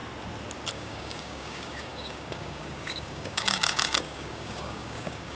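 Hushed background with a few faint isolated clicks, then a quick run of about six sharp clicks a little over three seconds in, lasting about half a second.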